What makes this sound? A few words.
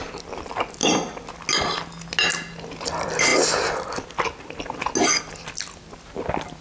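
eating noodles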